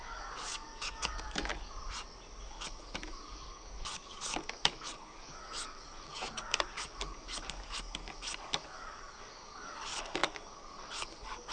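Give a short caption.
Knife peeling a raw green papaya, its blade making crisp, irregular strokes through the skin, with crows cawing a couple of times.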